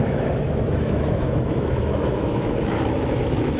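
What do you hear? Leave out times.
Propeller aircraft engine running steadily.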